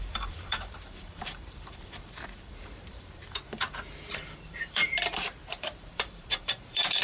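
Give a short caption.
Irregular metallic clicks and clinks of hand tools against a Myford lathe's three-jaw chuck and steady as a workpiece is set up, with the lathe not running. They come in a few clusters.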